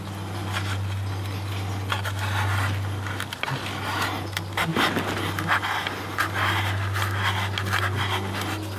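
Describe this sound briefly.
Lime bast fibres rustling and scratching against wood as they are worked and wound tightly round a wooden stick joint, with many small crackles and clicks. A steady low hum runs underneath.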